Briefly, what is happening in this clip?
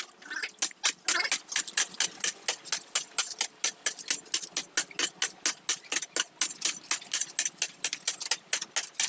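Steel hoe chopping into hard, dry soil.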